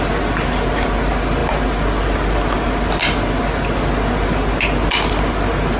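Four short, sharp plastic clicks from a makeup base bottle and its cap being handled, the last two close together, over faint steady room hum.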